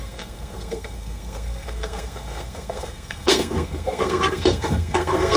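Stitched paper being shifted and rustled by hand on a sewing machine bed, with irregular rustling and a few sharp clicks, the first and loudest about halfway through.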